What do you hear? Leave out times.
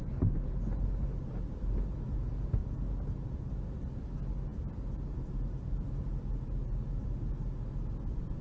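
Steady low rumble of a car driving over a rough, sandy unpaved track, heard from inside the cabin. A few sharp knocks and creaks come through.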